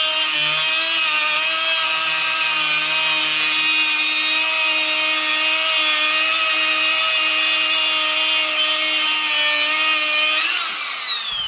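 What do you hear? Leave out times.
Dremel rotary tool grinding through a steel bolt held in a vise, throwing sparks.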